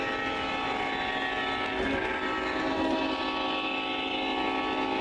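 Onboard sound systems of Lionel Legacy O scale diesel locomotives playing a steady, pitched diesel drone through their small speakers as the train passes.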